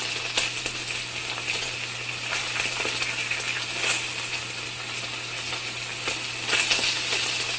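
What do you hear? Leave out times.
Steady frying sizzle with scattered louder crackles, over a faint low hum.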